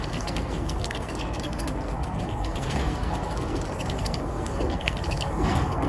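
A cat lapping milk from a steel bowl: quick, irregular small clicks, several a second, over a steady low rumble.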